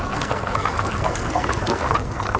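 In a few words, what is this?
river water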